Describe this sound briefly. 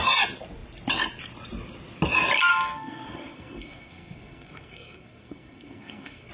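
Close-up eating sounds: wet mouth smacks and chewing of rice and fish, with a metal spoon clinking and scraping on a ceramic plate, coming as scattered sharp clicks in short clusters.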